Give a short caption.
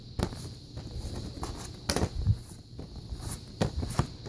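Stiff picture cards being handled and shifted on a carpet: quiet, irregular taps, slides and rustles.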